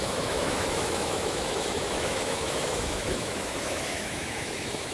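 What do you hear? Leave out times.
Ocean waves surging and breaking in a steady wash that rises and falls in long swells, with wind buffeting the microphone.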